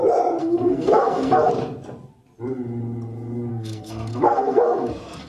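Shelter dogs barking loudly, several calls overlapping almost without a break.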